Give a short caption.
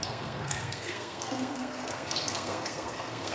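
Water running steadily from a metal faucet into a tiled trough sink.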